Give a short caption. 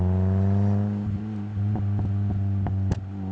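Mitsubishi Colt CZT's turbocharged 1.5-litre four-cylinder heard through the exhaust, pulling up through the gears in town. The pitch climbs in several short pulls and falls back at each gear change.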